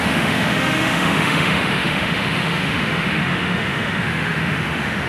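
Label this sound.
road traffic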